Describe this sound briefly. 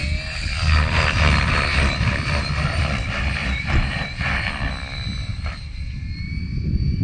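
Electric Gaui X5 radio-controlled helicopter in flight: a high motor and rotor whine that rises and falls in pitch as it manoeuvres, over a low rushing noise.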